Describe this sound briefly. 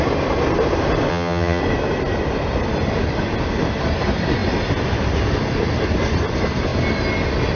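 Autorack freight cars rolling past close by: a steady, loud rumble and clatter of steel wheels on the rails.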